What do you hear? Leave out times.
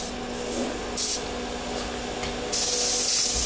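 Airbrush spraying the sunburst color coats onto an archtop guitar: a steady hiss of air and paint.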